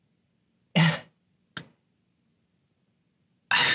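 A person coughs briefly about a second in, with a shorter second sound just before two seconds, then a louder burst of voice near the end. The gaps between them are dead silent.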